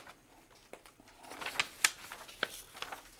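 Sheets of paper rustling and crackling as they are handled and leafed through, with a few sharp crinkles between about one and a half and two and a half seconds in.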